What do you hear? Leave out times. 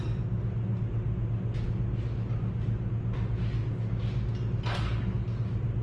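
A steady low hum throughout, broken by a handful of sharp metallic clinks and knocks as the Super C's cylinder head is worked loose and lifted on a chain hoist.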